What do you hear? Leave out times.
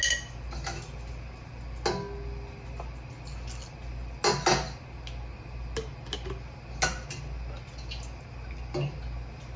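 Hot broth ladled from a steel stockpot through a plastic canning funnel into glass canning jars.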